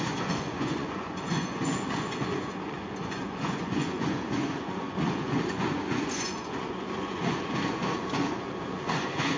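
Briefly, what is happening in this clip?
EMD diesel freight locomotives (GP38-2s and a GP40-3) approaching with a steady engine rumble.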